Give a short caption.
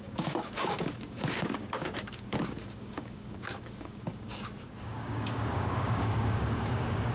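Fingers tearing apart smoked skipjack tuna (cakalang fufu) in an aluminium foil tray.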